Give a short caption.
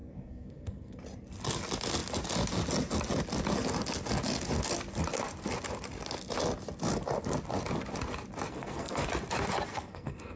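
Bread knife sawing through the crisp, dark crust of a round Maltese sourdough loaf.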